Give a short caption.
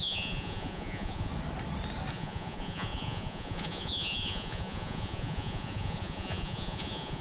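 Outdoor ambience.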